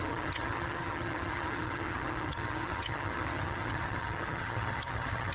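Computer mouse clicking a few times, in pairs about half a second apart, over a steady low electrical hum and hiss.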